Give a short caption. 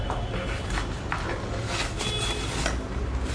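Handling noise from unpacking an accessory box: scattered light clicks, taps and rustles of packaging.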